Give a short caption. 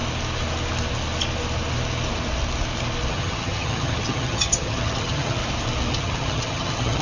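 Chicken fingers frying in hot cooking oil: a steady sizzle with scattered sharp pops and crackles, over a steady low hum.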